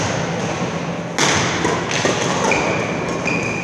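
Badminton rally: sharp racket strikes on the shuttlecock, one at the start and a louder one about a second in, echoing in the hall. Shoes squeak on the court floor near the end.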